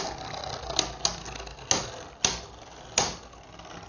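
Two Beyblade spinning tops, a Hasbro Quad Drive Ultimate Valtryek against a Takara Tomy bey, whirring in a plastic stadium and clashing with sharp plastic clacks, about six hits in the first three seconds. Near the end only the spinning is heard.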